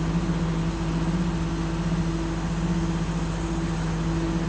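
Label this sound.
hydraulic crane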